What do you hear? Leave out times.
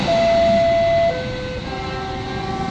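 Passenger train running past at speed.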